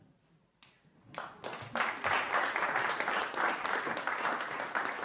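Audience applauding: a few scattered claps about half a second in, then full applause from about one and a half seconds in.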